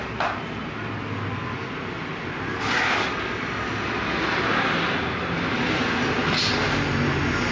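Hand work at a plastered wall: a few short scrapes and a brief rasp over a steady low background rumble.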